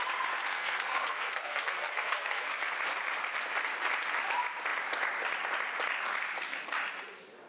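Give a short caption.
Theatre audience applauding.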